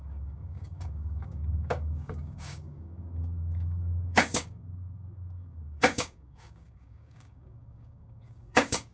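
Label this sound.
staple gun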